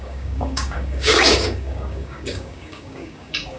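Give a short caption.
Wet biting and slurping of juicy fresh pineapple close to the microphone: a handful of short bursts.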